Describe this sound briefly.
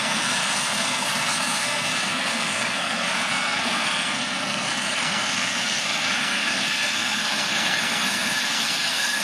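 Claas Jaguar 970 self-propelled forage harvester chopping maize, running alongside a Fendt 939 Vario tractor hauling the trailer: a loud, steady machinery noise with a droning hum.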